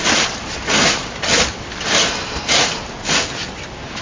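Dry fallen leaves rustling as they are handled with gloved hands in a wheelbarrow load, in six crackly rustles about every half second or so.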